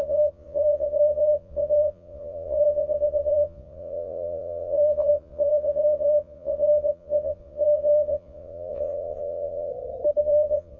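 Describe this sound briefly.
Morse code (CW) signal from an ICOM IC-705 transceiver tuned to 28.056 MHz: a single steady mid-pitched beep keyed on and off in quick dots and dashes, the other station's transmission being copied. Patches of band-noise hiss fill the gaps between characters.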